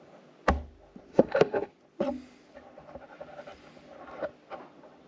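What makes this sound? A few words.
handling noise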